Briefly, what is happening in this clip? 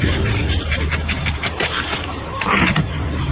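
Light metal clicks of a screwdriver and small parts on a Robin EC10 two-stroke engine's carburetor linkage.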